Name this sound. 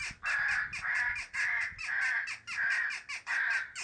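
crow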